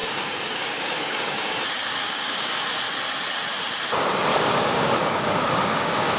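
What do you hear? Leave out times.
Panavia Tornado GR4 jets' RB199 turbofan engines running as the jets taxi: a steady rushing noise with a high, even turbine whine.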